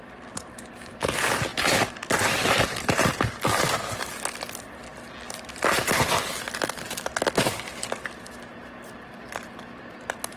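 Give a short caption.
Homemade paradichlorobenzene moth bar crushed and crumbled between the fingers.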